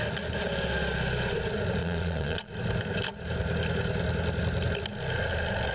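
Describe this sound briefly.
BMW R 1150 GS's air-cooled boxer twin running under way, heard close up from beside the engine.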